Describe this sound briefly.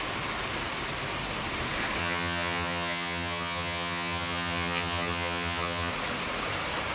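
Christ Cadis C17 rollover car wash in its brush wash stage: rotating wash brushes and water spray working over the car, a steady rushing noise whose texture shifts as the brushes move.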